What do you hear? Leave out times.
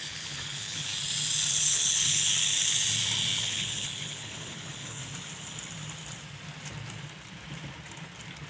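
Model steam locomotives running on a model railway layout: a steady low running hum.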